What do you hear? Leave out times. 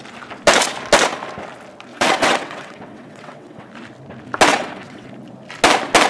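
Repeated gunshots from a 3-gun competitor: a few spaced shots early on.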